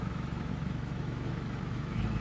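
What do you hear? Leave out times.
Engine-driven portable rice thresher running steadily, a low mechanical drone.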